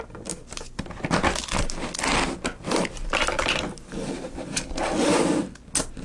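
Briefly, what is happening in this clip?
Small magnetic balls clicking and clinking as they snap together, with short bursts of scraping and rattling as rows of them are slid and pressed across a hard tabletop into flat sheets.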